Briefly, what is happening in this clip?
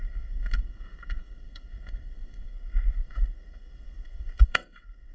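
Wind buffeting the microphone in a steady low rumble.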